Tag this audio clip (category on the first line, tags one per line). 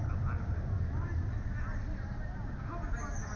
Soundscapes > Nature
soundscape
raspberry-pi
weather-data
Dendrophone
artistic-intervention
data-to-sound
natural-soundscape
field-recording
modified-soundscape
phenological-recording
nature
alice-holt-forest
sound-installation